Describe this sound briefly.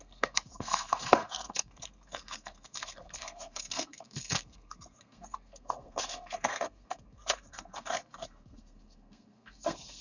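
A cardboard trading-card box being torn open by hand and a foil card pack handled: irregular tearing, scraping and crinkling with sharp crackles.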